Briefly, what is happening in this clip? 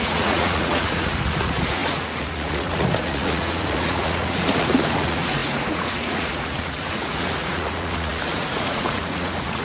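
Sea water rushing and splashing along a moving boat's hull, with wind buffeting the microphone and a steady low hum from the boat's engine underneath.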